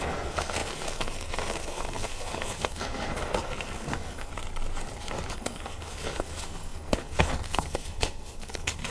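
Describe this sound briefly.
Reformed gym chalk chunks crushed and crumbled between the fingers over a heap of loose powder: a continuous run of soft crunches and crackles.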